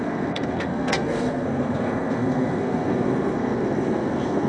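Steady in-flight cabin noise of an Airbus A380-800: a constant rush of air and engine hum that is not as quiet as expected. A single sharp click comes about a second in.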